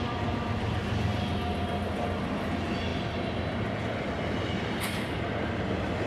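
Model railway locomotives and double-stack freight cars running past on the track: a steady low hum with the rolling of wheels on rail, and a short click about five seconds in.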